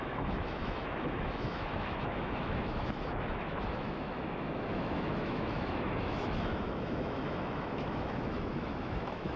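Whitewater rushing and crashing around a racing canoe as it runs a big river rapid: a loud, steady roar of water, with spray splashing right at the camera.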